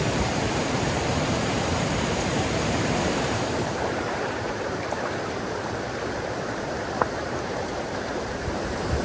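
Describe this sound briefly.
Rushing creek water spilling over small waterfalls, a steady even rush.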